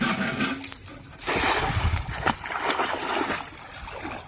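Cast net thrown over shallow flooded water. A short burst sounds at the throw, then the net and its weighted rim hit the water with a loud splash, and splashing and sloshing follow as the fisherman wades in after it.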